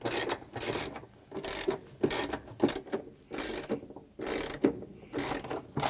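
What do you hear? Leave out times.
Hand ratchet with an extension and socket clicking in quick runs as the bolts holding a GE washer transmission to the tub bottom are unscrewed.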